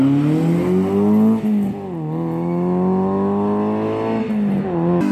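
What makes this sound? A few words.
rally car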